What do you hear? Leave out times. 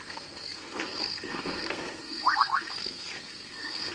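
Frogs calling.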